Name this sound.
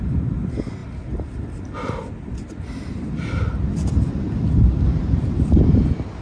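breathing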